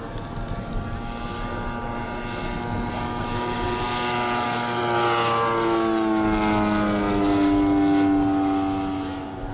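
Propeller-driven radio-controlled scale model of a Morane-Saulnier D-3801 flying past. Its steady propeller hum swells to its loudest about six seconds in and drops in pitch as it passes.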